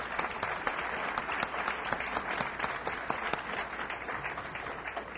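Audience applauding: dense clapping from many hands that slowly tapers off toward the end.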